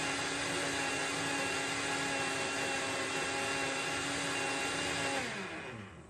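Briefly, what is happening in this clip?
Countertop blender motor running at a steady speed, puréeing strawberries into a liquid.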